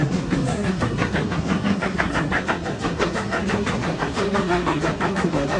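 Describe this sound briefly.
Steam locomotive working hard at speed, heard from an open carriage window: a rapid, even run of exhaust beats over the running noise of the train.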